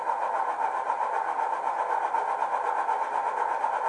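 Sampled sound of a BR Class 27 diesel's Sulzer six-cylinder engine idling steadily, played by a DCC sound decoder through a small 27mm bass-enhanced speaker in a Heljan OO-gauge model.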